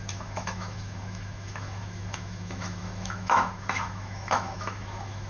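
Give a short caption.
Wok of thick chili sambal cooking and being stirred: scattered small clicks.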